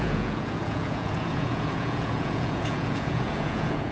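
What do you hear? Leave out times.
Ford Super Duty pickup truck idling, its engine running steadily.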